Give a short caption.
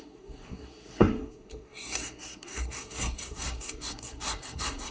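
Chef's knife sawing back and forth through a whole pineapple's tough rind and flesh, a rapid scratchy rasping in several long runs with short pauses between them.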